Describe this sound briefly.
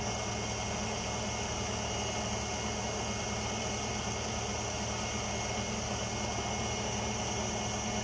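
Electric food processor motor running steadily, blending banana bread batter.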